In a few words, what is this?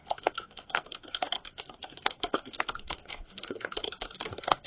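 mechanical keyboard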